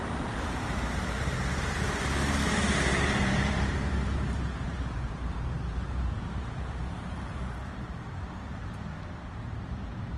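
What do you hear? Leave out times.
Road traffic: cars driving past along a street.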